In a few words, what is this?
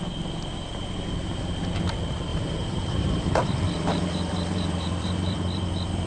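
cricket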